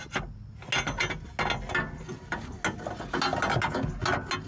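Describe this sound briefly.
Irregular clicking and light metallic clatter as a transmission dipstick tube is wiggled and knocked against the exhaust headers and frame while being threaded into place, in loose clusters of taps.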